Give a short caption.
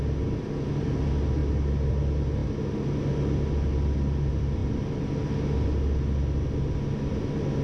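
Flight-deck drone of a de Havilland Canada Dash-8-100's twin turboprop engines and propellers in flight.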